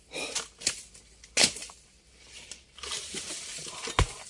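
Oil palm harvesting chisel (dodos) on a long pole jabbing at a fruit bunch's stalk in the palm crown: a few sharp chopping knocks among the rustle and tearing of dry fronds, with a heavy thud near the end.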